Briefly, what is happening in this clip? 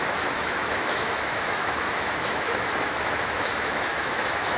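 Heavy rain falling steadily, with many small drop ticks on a corrugated roof.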